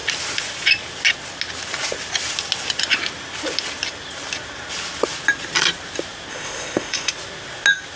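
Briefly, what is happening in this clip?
Metal spoon clinking and scraping against grilled shellfish shells as the meat is scooped out, with shells knocking together: a string of sharp, irregular clicks.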